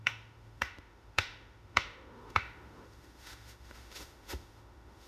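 Five evenly spaced hammer blows, about two a second, each leaving a short metallic ring, followed by one fainter knock near the end.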